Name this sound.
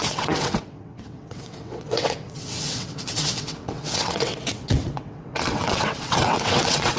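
plastic bag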